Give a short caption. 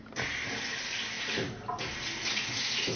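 Water running from a handle-less sensor faucet into a porcelain sink as hands are rinsed under the stream.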